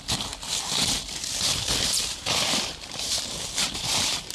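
Plastic bags and packaging crinkling and rustling in irregular bursts as a hand rummages through them in a dumpster.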